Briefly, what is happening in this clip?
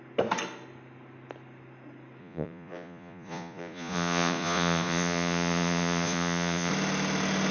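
Sunstar automatic industrial buttonhole sewing machine: a low hum with a few clicks from the pedal and mechanism.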